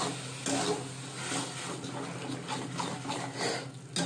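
A flat metal spatula scrapes and stirs a thick ginger-garlic and onion masala paste around an aluminium kadai, in irregular strokes about once or twice a second.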